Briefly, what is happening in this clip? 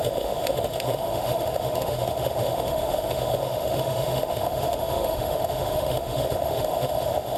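Steady wind rush on the microphone and tyre hum from a bicycle ridden along tarmac, at an unbroken level throughout.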